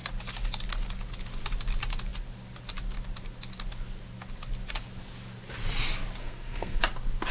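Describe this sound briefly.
Computer keyboard being typed on in short irregular runs of clicks, over a steady low electrical hum.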